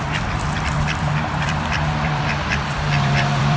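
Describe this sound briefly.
Mallard ducks quacking as they feed in grass, over a steady low background rumble.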